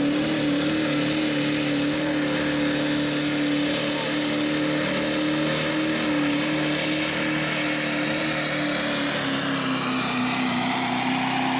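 Modified Duramax V8 turbodiesel pickup running flat out as it pulls a weight-transfer sled. The engine climbs to high revs in the first moments, holds there steadily, and drops away sharply near the end.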